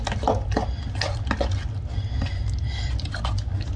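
A utensil stirring thick tzatziki (yogurt and grated cucumber) in a stainless steel bowl: wet squishing with irregular clicks of the utensil against the bowl, the loudest about half a second in.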